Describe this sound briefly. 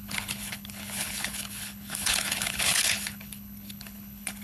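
Cosmetic tubes and packaging being handled.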